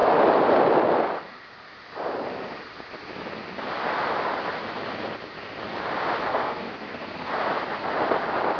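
Wind buffeting the microphone on a tandem paramotor in flight, coming in gusts: a loud one through the first second and a half, then weaker surges every couple of seconds.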